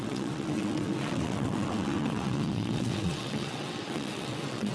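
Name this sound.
thunder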